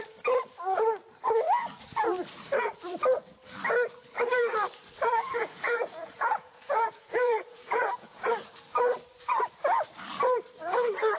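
Two Treeing Walker coonhounds barking nonstop: a fast run of short, ringing hound barks, about two a second, the two dogs' barks sometimes overlapping.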